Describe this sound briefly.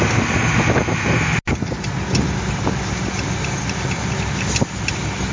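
Truck engine running steadily while driving over a dirt road, with frequent short clatters and rattles from the vehicle's metal body.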